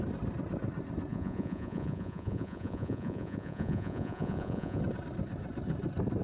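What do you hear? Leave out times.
Fishing boat's engine running steadily at low speed, an even rapid chugging throughout.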